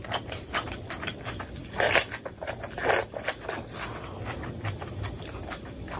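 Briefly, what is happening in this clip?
Close-miked wet eating sounds: chewing and lip smacks on fatty pork curry with rice, with irregular sticky clicks and squishes from curry-coated fingers, over a steady low hum.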